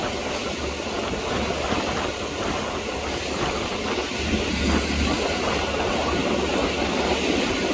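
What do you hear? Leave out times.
Motorboat under way on choppy water: a steady low engine drone with water rushing and slapping against the hull.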